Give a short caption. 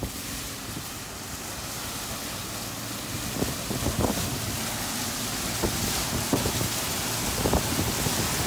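Wind buffeting the microphone and water rushing past the hull of a power catamaran underway, over a steady low engine hum.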